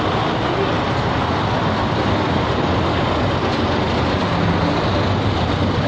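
Steady traffic noise from a nearby expressway, an even rushing hum of passing vehicles with no single event standing out.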